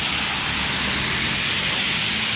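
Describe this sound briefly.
Steady hiss of city traffic on wet roads mixed with light rain, with a low rumble of passing cars.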